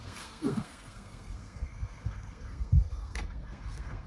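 An overhead cast with a sea-fishing rod and fixed-spool reel: a faint swish and hiss of line paying out, fading over the first second or so, with a brief falling voice sound of effort. A low thump and then a sharp click come about three seconds in.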